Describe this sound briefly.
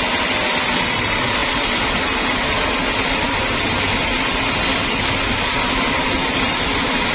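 Band sawmill running steadily as its blade cuts lengthwise through an old teak log, a continuous even hiss.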